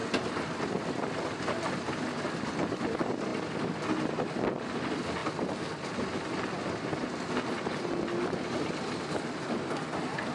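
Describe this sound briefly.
Miniature railway train running along the track: a steady rumble with a dense clatter of small clicks from the wheels on the rails.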